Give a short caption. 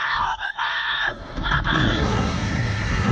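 Riders on a Slingshot reverse-bungee ride screaming in several high, held cries that fall away in pitch.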